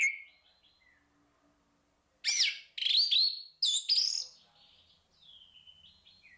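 Orange-headed thrush (anis merah) singing loud phrases of whistled notes that slide up and down, in three bouts: right at the start, again about two and a half seconds in as a string of short phrases, and once more about six and a half seconds in.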